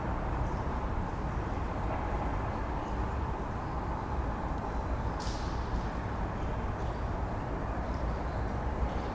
Šiaulių g., Kaunas, Lithuania - Near unfinished construction site
Recording near an unfinished building. Water dripping and general ambience of the construction site is heard together with distant traffic and cars passing by. Recorded with ZOOM H5.